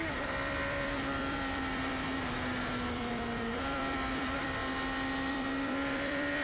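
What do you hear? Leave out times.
Suzuki GSX-R1000 K1's inline-four engine heard while riding, its pitch rising and falling with the throttle and jumping suddenly several times at gear changes, over wind and road noise.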